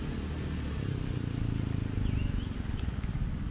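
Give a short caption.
Motor scooter engine running.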